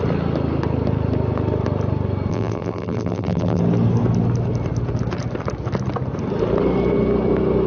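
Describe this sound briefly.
Motor scooter engine running under way, with wind and road noise on the microphone.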